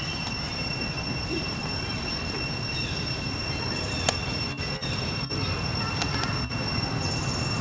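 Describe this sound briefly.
Forest ambience.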